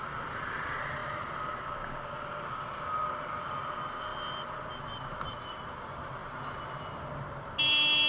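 Steady motorcycle engine and city traffic noise picked up by an action camera's built-in microphone while riding. Near the end a vehicle horn sounds once for about a second, loud and steady, and stops abruptly.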